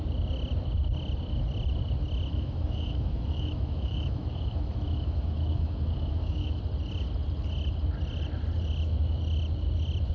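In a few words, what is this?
insects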